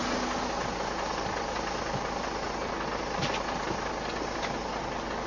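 Steady interior noise of a public-transport vehicle heard from a passenger seat: an even rumble and hiss of the ride, with a few faint clicks.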